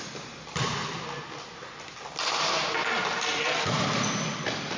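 Three sharp knocks about a second and a half apart, the last two the loudest, each trailing off in the long echo of a large gymnasium.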